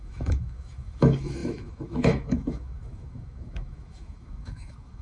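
Handling noises on a desk: a few soft knocks and rubs, the two sharpest about a second and a half and two seconds in.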